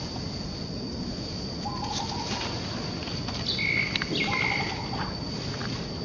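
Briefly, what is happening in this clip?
Outdoor ambience of a steady high-pitched insect drone.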